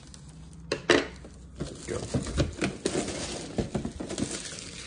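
Scissors cutting into plastic packaging, with the plastic crinkling and rustling. There is a sharp click about a second in, then a run of short snips and crackles.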